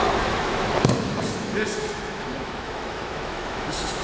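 A single sharp slap about a second in, as a practitioner hits the mat during a pin, over the hum of a large hall and faint voices.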